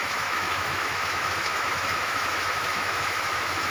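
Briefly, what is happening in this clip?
Heavy rain falling steadily on a wet paved street, an even, unbroken hiss of downpour. A thin steady tone runs beneath it.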